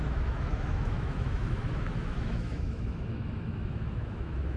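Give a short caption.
Steady urban traffic noise: a continuous low rumble with a hiss above it and no single event standing out.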